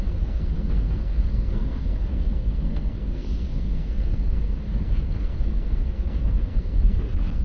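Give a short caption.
Steady low rumble inside an airliner's cabin as it taxis after landing: jet engines idling and wheels rolling on the taxiway.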